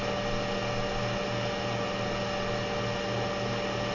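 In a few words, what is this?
server fan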